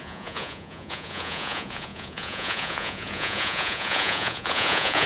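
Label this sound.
plastic bag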